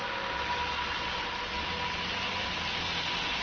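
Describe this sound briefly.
Road traffic moving off over a level crossing: car engines and tyres hissing on a wet, slushy road.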